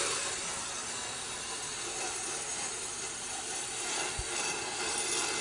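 On-car brake lathe spinning a Toyota Tacoma brake rotor while its two cutting bits shave both faces of the rotor: a steady high hiss of the cut over the lathe's running motor. One short low knock comes about four seconds in.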